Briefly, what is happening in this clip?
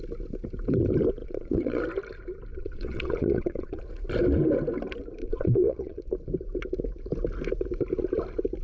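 Muffled water sloshing and gurgling, heard from inside a sealed GoPro waterproof housing while snorkeling, with scattered knocks and splashes.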